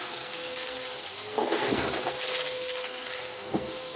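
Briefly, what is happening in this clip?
Aeroswift vacuum cleaner running with a steady motor whine, crackling and rattling as it sucks up crunchy debris.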